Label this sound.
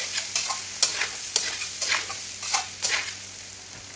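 spatula stirring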